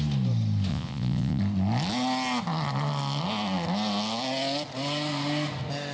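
Rally car engine: the revs fall away as it slows for a bend, then it accelerates hard, the engine note rising and dropping several times through the gear changes.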